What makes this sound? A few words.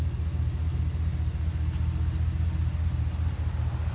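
truck engine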